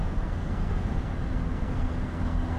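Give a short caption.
BMW R 1250 GS Adventure's boxer-twin engine running at highway speed, mixed with heavy wind and road noise.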